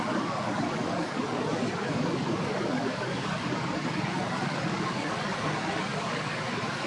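Steady, even hiss of background noise with no distinct calls or knocks standing out.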